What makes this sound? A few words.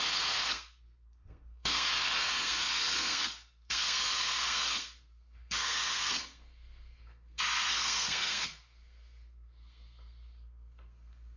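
air blow gun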